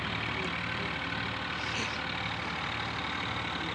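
Swaraj 855 tractor's three-cylinder diesel engine running steadily under load while it pulls a straw reaper through wheat stubble, its revs holding without dropping. The reaper's machinery adds a steady rushing noise over the engine's low pulsing.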